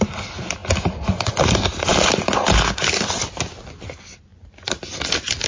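Clear protective plastic film being peeled off the iMac's aluminium stand and crinkling in the hand: a dense run of crackles, loudest about two and a half seconds in, a short pause, then more crinkling near the end.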